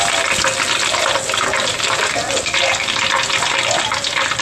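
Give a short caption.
Breadcrumb-coated ocean perch fillets frying in hot oil in a cast-iron pot: a steady, dense crackle of popping, sizzling oil.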